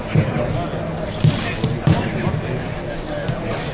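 Footballs being kicked on a grass pitch: three sharp thuds in the first half, roughly a second apart, with fainter knocks after them, over distant voices.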